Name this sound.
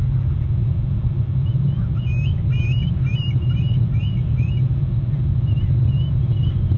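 bald eagle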